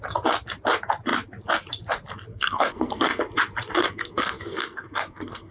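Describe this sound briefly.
Close-miked eating.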